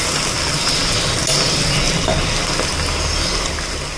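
Coconut oil sizzling steadily as two gulab jamun balls deep-fry in a small steel pan, with a steel ladle knocking lightly against the pan about one and a half seconds in and again just after two seconds.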